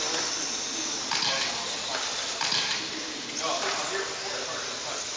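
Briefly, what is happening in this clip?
1/12-scale electric RC pan cars racing on a carpet track.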